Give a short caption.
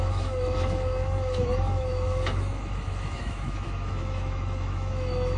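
JCB 3DX backhoe loader's diesel engine running under digging load, with a steady high hydraulic whine that wavers and dips slightly as the arm works.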